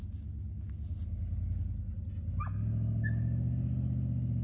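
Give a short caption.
Off-road vehicle's engine on a trail drive.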